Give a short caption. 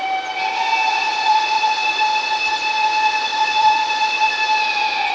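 Narrow-gauge steam locomotive's whistle blowing long blasts.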